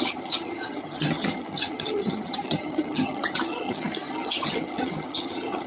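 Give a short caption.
Eating by hand: irregular wet clicks and smacks of chewing, with the squish of fingers mixing rice and curry on the plates.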